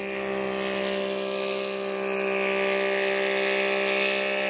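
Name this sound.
engine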